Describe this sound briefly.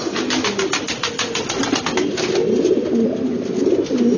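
A loft of capuchine fancy pigeons cooing continuously, many low coos overlapping.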